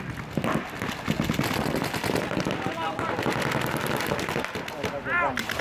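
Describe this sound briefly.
Paintball markers firing in rapid, continuous strings of shots, several guns at once.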